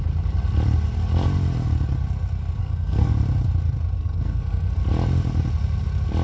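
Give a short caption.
ATV engine running with a steady low drone, revved in about five short rising bursts as the quad sits high-centered in a mud hole trying to pull free.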